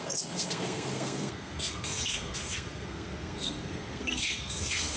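Newborn long-tailed macaque squeaking: a series of short, high-pitched squeaks and chirps, repeated several times.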